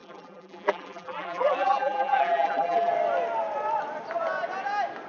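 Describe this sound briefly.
Baseball caught in the catcher's mitt with a single sharp pop.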